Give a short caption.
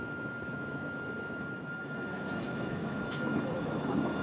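Alstom TFS tram running at a tram stop, a steady rumble of running gear under one steady high-pitched whine, with a few light clicks.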